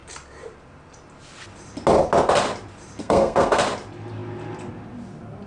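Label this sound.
blowing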